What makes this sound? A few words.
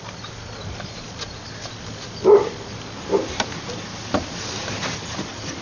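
dog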